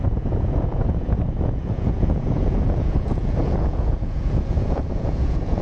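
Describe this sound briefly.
Steady wind buffeting the microphone of a moving motorcycle, with a low rumble of tyres on wet road.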